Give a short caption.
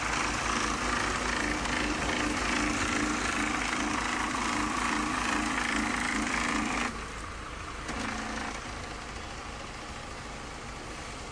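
Iveco Eurostar 440E43 truck's diesel engine idling steadily.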